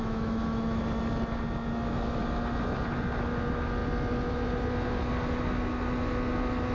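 Kawasaki ZX-25R's 249 cc inline-four running at a steady, even pitch through an aftermarket exhaust while riding, with wind rushing over the microphone.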